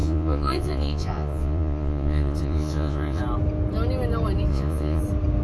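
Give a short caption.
Low road and engine rumble inside a car's cabin while driving, with a steady hum under it and a few short bits of speech.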